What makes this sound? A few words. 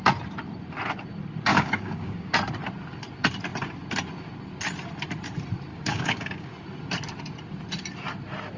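scrap metal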